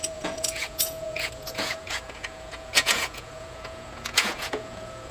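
Hand tools being handled: irregular metallic clicks and clanks, the loudest about two and a half seconds in and again about a second later, over a faint steady whine.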